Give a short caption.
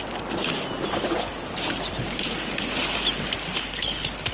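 A stick scraping and raking hot sand and ash over fish buried in the coals of a fire pit.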